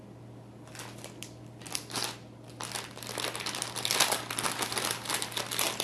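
Clear plastic food packaging being handled and crumpled by hand, giving irregular crinkling that starts about a second in and grows busier toward the end.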